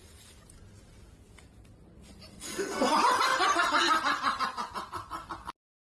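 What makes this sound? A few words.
laughter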